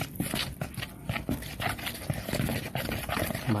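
A metal spoon clicking and scraping against the bowl in irregular strokes as gram flour and spices are stirred into a batter.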